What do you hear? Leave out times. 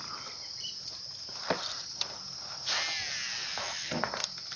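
Insects chirping.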